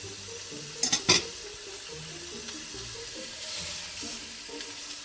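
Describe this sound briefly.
Veal shanks sizzling steadily as they sear in a hot stainless steel pot, with scattered sharp clicks and taps.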